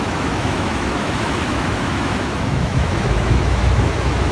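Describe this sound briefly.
Whitewater river rapids rushing in a steady, unbroken wash of water noise.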